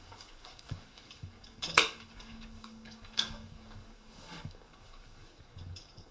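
A few short, sharp clicks and knocks, the loudest about one and a half seconds in, with a faint steady hum between them.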